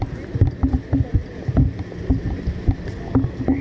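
Handling noise from a handheld camera carried at a walk in a marching street crowd: irregular low thumps, two or three a second, over a rumbling street background. A high steady tone comes in just before the end.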